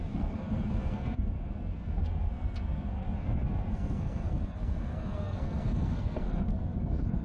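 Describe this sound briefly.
Wind buffeting the camera microphone while riding a bicycle: a steady low rumble with a few faint clicks.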